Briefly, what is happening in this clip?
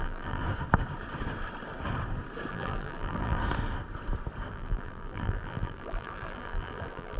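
Steady rush of river water, with wind buffeting the microphone in irregular low gusts.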